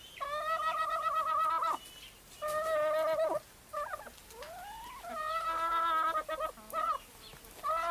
Επαρ.Οδ. Τριαντάρου-Φαλατάδου, Τήνος, Ελλάδα - Chicken Pen on outskirts of Falatados
Evening recording of Chickens inside a Chicken Pen at Falatados village made by the soundscape team of E.K.P.A. university for KINONO Tinos Art Gathering.
Tinos, Greece, 24 July